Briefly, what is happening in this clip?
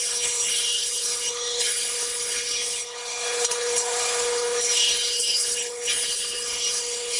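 Table saw running with a steady whine as a cedar board is fed along the fence over a partly raised blade, cutting a rabbet for a shiplap joint along the board's edge.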